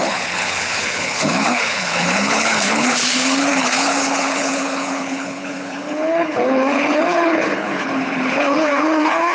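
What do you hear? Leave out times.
Rally cars passing flat out one after another, engines revving hard with the pitch climbing and dropping through gear changes and lifts off the throttle. Tyre and gravel noise come through as each car goes by.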